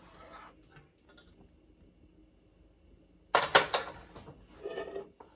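A stainless-steel jam funnel being lifted and set down among glass jam jars on a metal tray. A loud burst of metal-on-glass clinks and clatter comes about three and a half seconds in, with a smaller clatter about a second later. Soft handling noises come before it.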